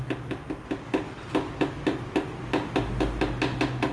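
Red silicone spatula knocking against the walls of a plastic blender jar as raw soap batter of used frying oil and caustic soda is stirred by hand: short, sharp taps, about four to five a second, quickening a little near the end.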